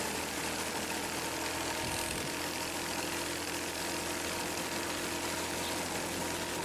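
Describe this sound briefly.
Rental kart engine running hard from an onboard camera, its pitch rising and falling as the driver accelerates and lifts through the corners.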